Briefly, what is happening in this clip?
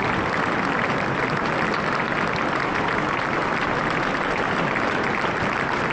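A large concert audience applauding, a dense, steady clapping that holds at the same level throughout.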